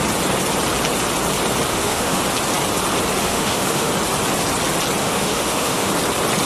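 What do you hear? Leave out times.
Steady rain falling: an even hiss with scattered individual drop ticks.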